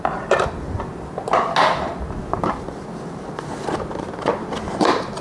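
Hands handling small plastic drone propellers and their packaging: a scattered series of short plastic clicks and rustles, the loudest near the end.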